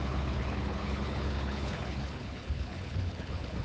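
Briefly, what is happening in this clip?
Tractor engines running as a parade of farm tractors moves past, an International Harvester among them.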